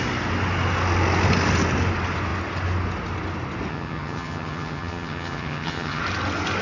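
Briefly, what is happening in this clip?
A vehicle passing out of view.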